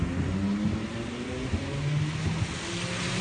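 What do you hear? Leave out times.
A car drives up and passes close by on a wet road. Its engine note rises as it speeds up.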